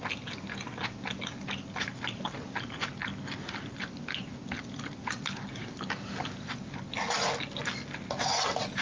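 Close-up chewing of a mouthful of spaghetti, with many small wet mouth clicks. Three short, louder noises come near the end.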